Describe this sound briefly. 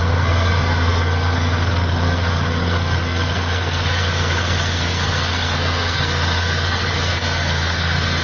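Steyr 9145 tractor's six-cylinder turbo diesel engine running steadily under load while pulling a plough through the soil.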